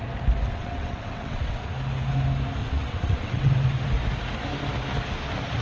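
HO-scale model train running along its track, heard from on board: a steady rumble and hiss of wheels on rail, with a few small clicks.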